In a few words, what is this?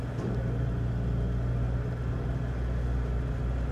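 ferry engine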